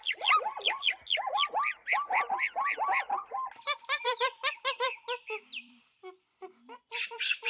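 Zebra barking: a rapid run of repeated calls, about four a second, each rising and falling in pitch. About four seconds in it gives way to a faster series of higher, clipped animal calls, with scattered short calls and another quick burst near the end.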